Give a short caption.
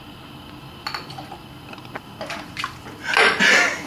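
Light clinks and knocks of glassware as a small cup of yeast mixture is poured into a foil-wrapped flask to start an elephant toothpaste reaction.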